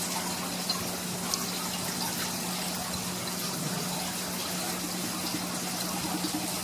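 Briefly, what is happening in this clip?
Aquarium filtration running: a steady trickle and splash of moving water with a steady low pump hum underneath.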